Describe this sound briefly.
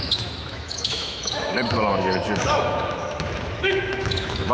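A basketball being dribbled and bounced on a hardwood court during play, with players' voices calling out over it.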